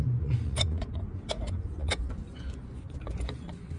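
A few sharp metallic clinks as a large spindle-nut socket and ratchet are fitted onto a truck wheel hub's spindle nut, over a low steady rumble.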